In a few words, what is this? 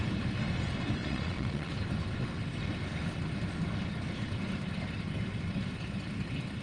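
freight train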